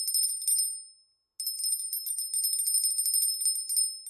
Sound effects > Objects / House appliances
BELLHand-Blue Snowball Microphone, CU Small, Metal, Philidelphia, Ringing Nicholas Judy TDC
A small metal 'Philidelphia' handbell ringing.
bell, Blue-brand, Blue-Snowball, hand, handbell, metal, ring, small